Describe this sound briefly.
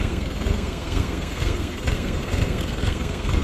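Rice combine harvester's engine running steadily.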